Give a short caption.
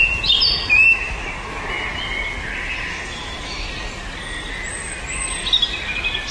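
Several birds singing and calling in short chirps and trills over a faint steady background hiss.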